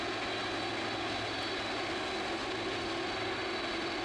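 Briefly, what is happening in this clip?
Boeing 747-400F freighter taking off, its four jet engines running at take-off power.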